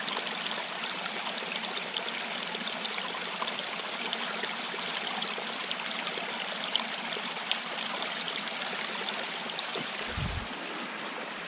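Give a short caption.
Running water flowing steadily.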